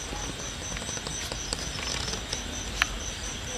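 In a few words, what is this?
insect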